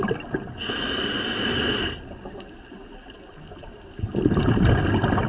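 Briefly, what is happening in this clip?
Scuba diver breathing through a regulator underwater.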